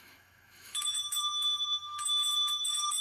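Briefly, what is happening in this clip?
Small metal handbell shaken continuously.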